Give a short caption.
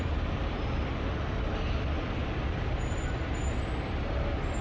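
Steady city street traffic noise: passing vehicles and their engines.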